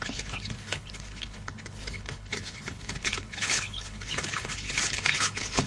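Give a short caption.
Quail chicks pecking and scratching in coarse grit bedding: a busy run of small clicks and rustles that comes and goes in bursts, with occasional soft chick peeps, over a steady low hum.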